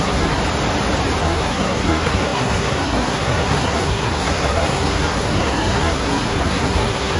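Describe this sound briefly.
Steady rush of water pumped in a thin sheet up the padded slope of an indoor sheet-wave surfing simulator, an even hiss at a constant level with a low hum underneath.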